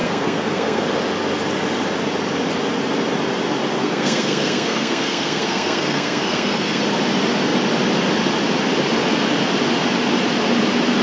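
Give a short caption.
Madrid Metro Serie 2000-A train standing at an underground platform, its steady hum growing gradually louder.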